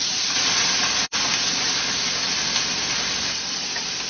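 Diced red bell peppers sizzling as they hit a hot nonstick skillet to be sautéed, a steady frying hiss, with a momentary gap in the sound a little over a second in.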